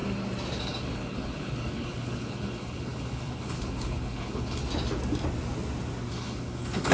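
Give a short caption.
Seibu 40000 series electric train standing at a station platform with a steady low hum from its onboard equipment.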